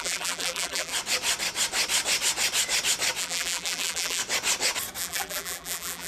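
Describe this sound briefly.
Wood being worked with tools.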